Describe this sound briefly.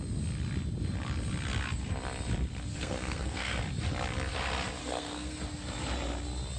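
Thunder Tiger Raptor E700 electric radio-controlled helicopter flying 3D aerobatics: its main rotor blades chop and swish and its electric drive whines.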